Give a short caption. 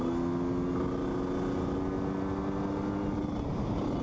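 HM CRM 125's two-stroke single-cylinder engine pulling along the road, its note climbing slowly and stepping down in pitch a few times, as at gear changes, over wind rush on the microphone.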